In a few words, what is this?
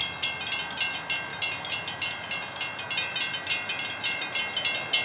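crossing bell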